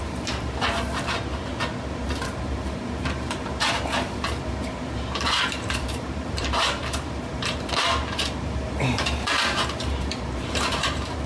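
Sheet steel being worked in a hand-operated metal shrinker and handled: scattered metallic clanks and clinks, about six sharper ones with a brief ring, over a low steady hum.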